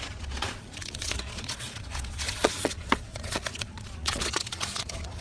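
Plastic protein-bar wrappers crinkling and rustling as bars are grabbed from a shelf display and handled, with a few sharper crackles about two and a half seconds in. A steady low hum runs underneath.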